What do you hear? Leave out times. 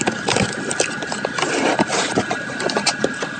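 Craft knife cutting and scraping through packing tape on a cardboard shipping box, with tape tearing and cardboard rustling in short irregular bursts and sharp clicks.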